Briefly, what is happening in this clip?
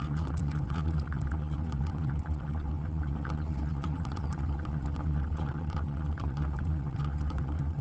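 Steady low rumble of rushing air on a microphone mounted by a road bike's front wheel, mixed with the tyre running on asphalt, with scattered light ticks.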